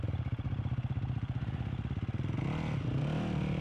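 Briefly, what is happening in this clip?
Enduro dirt bike engines revving hard as the bikes pass close by.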